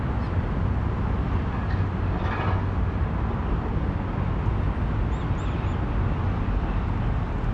Yonghe Dist., New Taipei City, Taiwan - In Riverside Park
In Riverside Park, Child, Pigeon, Traffic Sound
Rode NT4+Zoom H4n